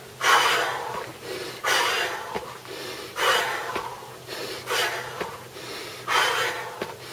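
A woman's forceful exhales through the mouth, one sharp breath as she starts each jump squat, five times about every one and a half seconds, each fading away before the next.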